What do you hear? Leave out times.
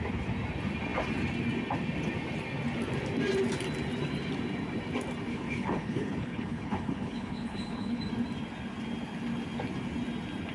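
Passenger train coaches rolling past close by as the train departs.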